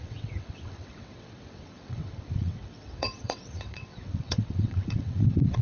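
Two sharp, ringing clinks of stone knocking on stone, a third of a second apart, with a few fainter ticks and low scuffing thumps near the end as loose rock is moved about.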